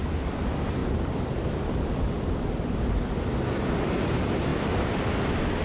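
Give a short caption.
Sea surf washing and breaking on the beach as a steady rushing noise, with wind buffeting the microphone as a low rumble.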